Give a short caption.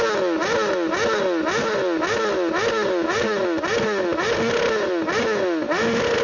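BMW S1000RR inline-four sportbike engine revved hard while stationary.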